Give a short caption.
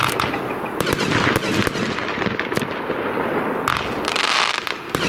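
Geisha Event Immortal Gold 30 mm firework battery firing: a quick, uneven run of sharp launch shots and shell bursts.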